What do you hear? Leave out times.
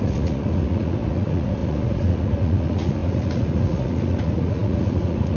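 Steady low rumble of supermarket background noise from the refrigerated display cases and store machinery, with faint scattered clicks and knocks.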